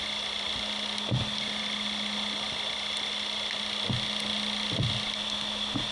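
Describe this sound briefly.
Underwater ambience: a steady low hum with a faint high whine, broken by a few short, dull low thumps.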